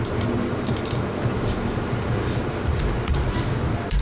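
Computer keyboard typing: a scattering of short key clicks in small clusters, as a date is typed into a field.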